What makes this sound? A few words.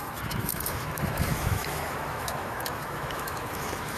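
ambient noise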